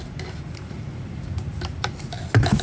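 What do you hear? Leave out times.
Scattered light clicks and taps of handling.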